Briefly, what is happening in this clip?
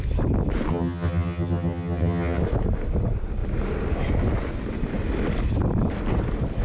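Wind buffeting the microphone and mountain bike tyres rumbling over the trail during a fast downhill descent, with frequent short knocks and rattles from bumps in the track.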